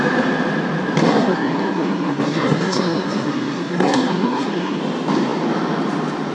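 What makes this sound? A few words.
tennis racket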